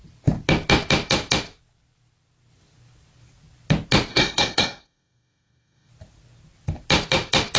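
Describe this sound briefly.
Small ball-peen hammer lightly tapping a copper wire clasp on a steel bench block.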